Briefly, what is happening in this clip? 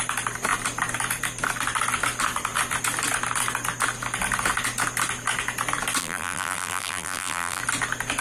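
Continuous typing on an Epomaker AK61 60% mechanical keyboard fitted with optical brown switches: a dense, steady stream of key clacks with a few brief pauses.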